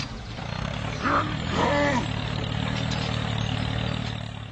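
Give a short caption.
Tractor diesel engine running steadily with a low chugging rhythm.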